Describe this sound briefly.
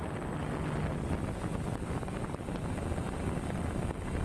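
A drone's motors and propellers buzzing, heard from its own onboard camera, mixed with wind rushing over the microphone.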